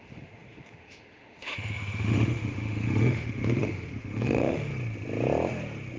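Rebel 170 motorcycle engine starting up suddenly about one and a half seconds in, then revved in about six short throttle blips, each rising and falling in pitch.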